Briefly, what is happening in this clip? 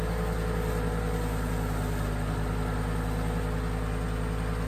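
Forklift engine idling steadily, a constant low hum that doesn't change in pitch.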